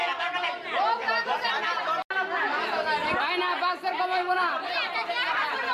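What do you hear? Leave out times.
A crowd of many people talking over one another at once.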